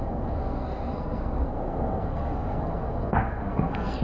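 Steady low rumble of outdoor background noise, with one sharp click a little over three seconds in.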